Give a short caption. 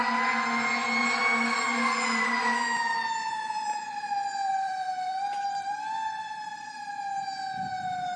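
Fire engine siren wailing.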